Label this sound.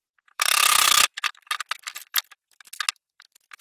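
wood scraping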